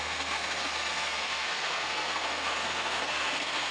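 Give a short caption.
A three-car KiHa 40-series diesel railcar train pulling out past the platform.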